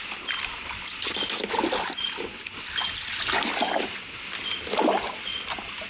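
A hooked walking catfish (cá trê vàng) thrashing on a set line in shallow stream water, in irregular splashes as a hand net scoops at it. A high chirping call repeats about twice a second behind the splashing.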